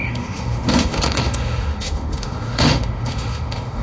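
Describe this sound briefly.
Small handling clicks and rustles as a PVA wrap is tied onto a carp rig's hook bait.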